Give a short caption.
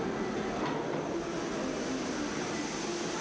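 New York subway train running through the station: a loud, steady wash of train and rail noise.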